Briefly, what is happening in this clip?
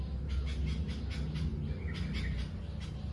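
Bulbuls calling: rapid high chirps throughout.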